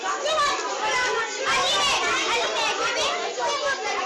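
Many young children's voices talking and calling out at once, overlapping chatter with no single speaker.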